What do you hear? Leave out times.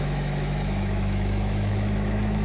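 Engine of a generator set running steadily on wood gas from a gasifier, holding an electrical load of about 12 kW with the unit running normally.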